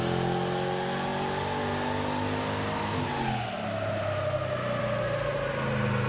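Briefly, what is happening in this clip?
Twin-turbo LS V8 in a Toyota 80-series Landcruiser running on a chassis dyno: it idles steadily.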